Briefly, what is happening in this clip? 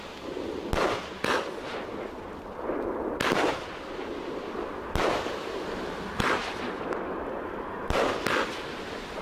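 A 30 mm, 19-shot firework battery firing shot after shot.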